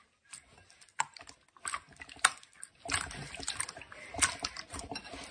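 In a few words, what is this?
slime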